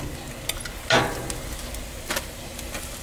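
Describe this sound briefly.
A handful of sharp metal clicks and taps.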